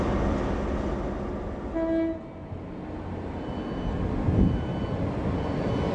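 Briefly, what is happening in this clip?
A First Great Western High Speed Train runs through. Its coaches rumble and clatter over the rails and the rear diesel power car drones as it draws away.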